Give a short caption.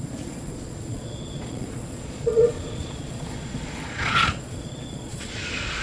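Scattered taps, knocks and scrapes of hand work inside a cement-rendered tank.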